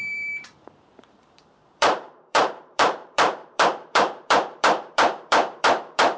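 A shot timer gives one short, high start beep. About a second and a half later a handgun fires twelve shots in quick, even succession, about three a second, each followed by a short echo.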